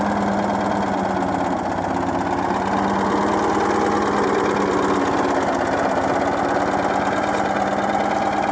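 Citroën 2CV's air-cooled flat-twin engine idling steadily while still cold. The idle is set a little high with a lean mixture, and the owner finds it slightly unstable.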